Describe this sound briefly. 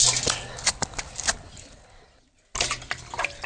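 Water splashing and dripping in short irregular spurts, with scattered sharp knocks, as a fishing net and catch are worked in water.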